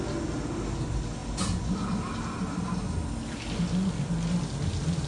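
Metalworking coolant running and draining inside a CNC machining centre's enclosure, with a low machine hum and one sharp knock about one and a half seconds in.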